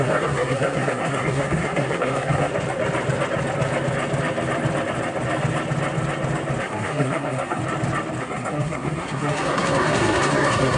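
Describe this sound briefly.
Engine of a 1926 Rumely M winch tractor running steadily while the tractor is driven, with a fast, even beat.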